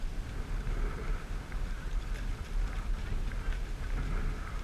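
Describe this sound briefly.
Wind rumbling on the microphone of a camera worn by a rider on a moving horse, with a few faint clicks scattered through it.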